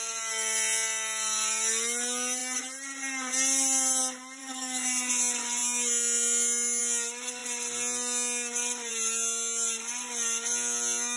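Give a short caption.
Cordless oscillating multi-tool with a metal-cutting blade running continuously as it cuts through a metal dash support bracket.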